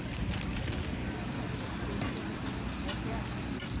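A passenger ferry's engines running under way, a steady low drone, with people talking on deck.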